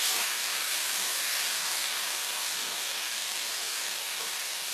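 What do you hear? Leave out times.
Marinated beef pieces sizzling in hot oil in a wok as more are added.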